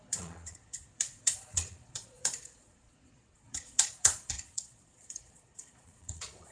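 Kitchen knife tapping and scraping on a spiny lobster's shell against a wooden cutting board: a run of sharp, irregular clicks and knocks, thickest in the middle, with one more knock near the end.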